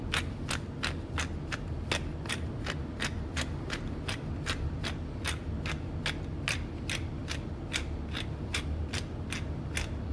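Hand pepper mill grinding black pepper, a steady run of crisp ratcheting clicks about three a second.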